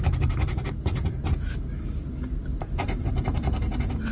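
A coin scraping the latex coating off a paper scratch-off lottery ticket, in many short, quick, irregular strokes.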